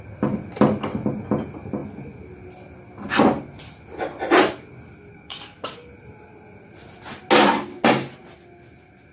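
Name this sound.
metal parts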